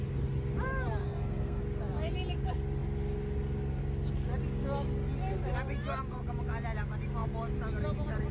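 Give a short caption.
An engine running steadily at an unchanging pitch, with people's voices talking over it.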